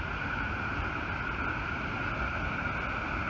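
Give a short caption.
Reservoir outlet jet blasting water out of the dam into the river below.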